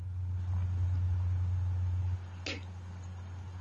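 Low, steady hum of the recording's background noise, with one short click a little past halfway through.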